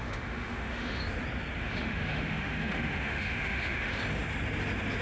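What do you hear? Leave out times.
Urban road traffic: a steady low rumble.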